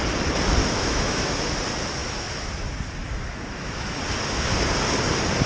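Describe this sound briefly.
Small Lake Superior waves breaking and washing up a pebble beach.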